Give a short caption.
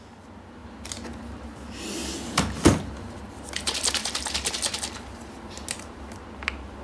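Light taps and clicks.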